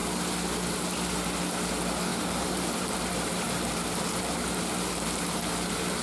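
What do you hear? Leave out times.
Steady hum of an aerated tank's water pump with an even low pulsing, over the continuous trickle and hiss of running water.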